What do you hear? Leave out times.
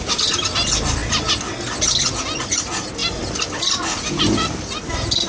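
A mixed flock of small caged finches, Gouldian and zebra finches among them, chirping: many short, high cheeps at irregular intervals, overlapping one another.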